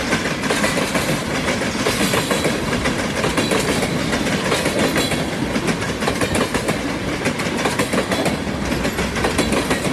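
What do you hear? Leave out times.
Freight train cars rolling past close by, steel wheels clicking and clattering over the rail joints with a steady rumble.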